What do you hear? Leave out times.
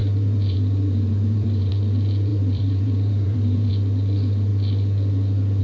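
Aquarium pump running with a steady low hum, with faint irregular ticks over it.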